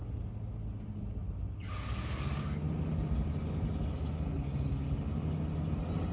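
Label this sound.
truck engine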